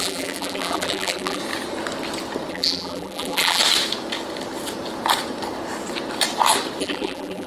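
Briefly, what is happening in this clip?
Close-miked eating of a crusty baguette: the crust crackles and crunches as it is torn and chewed.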